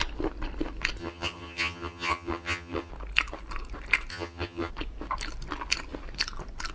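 Close-miked chewing of raw black tiger prawn: a dense, irregular run of short mouth clicks and smacks.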